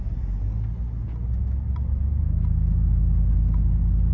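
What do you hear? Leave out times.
Chevrolet Express van's engine and road noise heard inside the cab.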